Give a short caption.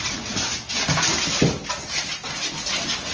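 American bully dogs jostling and scuffling on a tiled floor.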